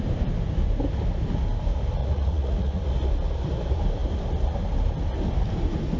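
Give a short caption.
Steady rushing noise of flowing river water, with wind rumbling on the microphone.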